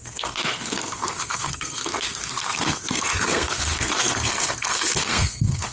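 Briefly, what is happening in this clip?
Cardboard packaging and packing tape being torn and pulled apart by hand.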